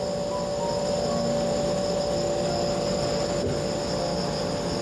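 Steady, high-pitched trilling of insects, with faint low steady tones beneath and a single soft click a little past the middle.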